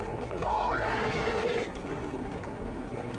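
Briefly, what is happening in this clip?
A boat fire burning with a steady rushing noise and a low hum.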